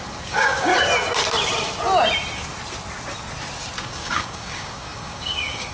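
A dog barking and yipping a few times in quick succession, from about half a second in until halfway through; the rest is quiet outdoor background.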